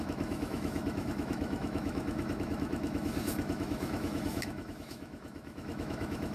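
Delivery motorcycle engine idling with a steady, rapid pulse. It dips briefly about four and a half seconds in, and there is a single sharp click just before that.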